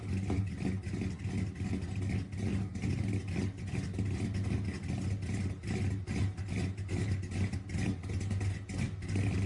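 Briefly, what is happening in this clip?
A 1968 Dodge Charger's V8 running with a choppy, uneven idle.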